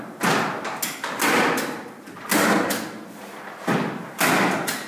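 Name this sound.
thud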